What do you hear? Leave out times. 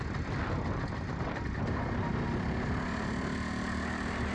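1962 MZ 250 cc single-cylinder two-stroke motorcycle engine running while the sidecar outfit rides along, its revs rising and falling.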